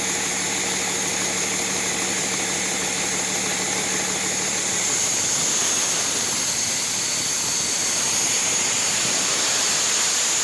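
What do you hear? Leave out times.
Remanufactured 2009 Cummins ISL 8.9-litre six-cylinder diesel running steadily at idle on a test stand, just after starting, with a steady high whine over the engine.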